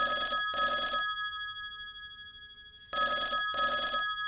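Phone ringing with an old-style bell ringtone in the ring-ring double cadence: two double rings about three seconds apart, each fading slowly away before the next.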